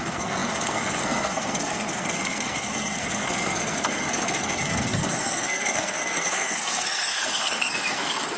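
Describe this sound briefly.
Battery-powered ride-on toy vehicles running along rough asphalt: a loud, steady whirring and rumbling with faint high squeals.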